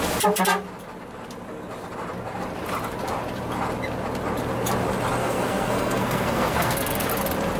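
Intercity bus engine heard from inside the cabin, growing louder as the bus accelerates, with a short horn blast about half a second in.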